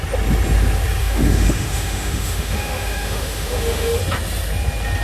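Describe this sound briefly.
Heavy diesel engine of a Hyundai Trago dump truck running steadily as the tipped bed unloads sand, with a few sharp knocks.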